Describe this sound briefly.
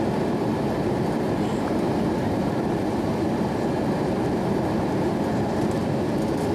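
Steady cabin noise of an Airbus A320-232 in flight, heard from a window seat over the wing: the drone of its IAE V2500 turbofans mixed with the rush of air past the fuselage, on descent.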